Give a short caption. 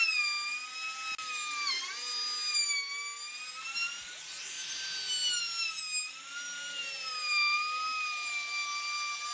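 Handheld trim router running as its bit cuts along the curved edge of a pine board, a high whine whose pitch dips and wavers as the load changes.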